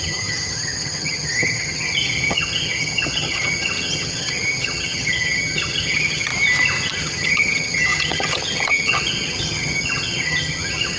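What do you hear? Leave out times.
Tropical forest ambience.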